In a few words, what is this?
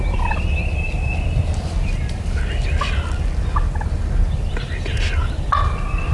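turkey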